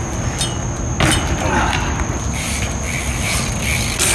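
BMX bike dropping off a concrete loading-dock ledge and landing on asphalt: a smaller knock about a second in, then the loudest sharp thud of the tyres and frame hitting the ground near the end, over a steady low background rumble.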